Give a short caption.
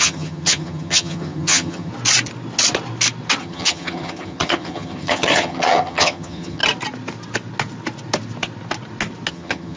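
Long-handled garden tool striking and scraping dirt and debris off a concrete path.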